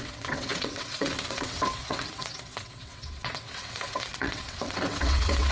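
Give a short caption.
Onions, garlic and tomatoes sautéing in hot oil in a wok, with a wooden spatula scraping and knocking against the pan as they are stirred.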